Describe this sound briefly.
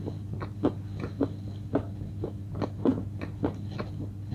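Crunchy bites and chewing of dry edible clay (Turkestan light clay) close to the mouth.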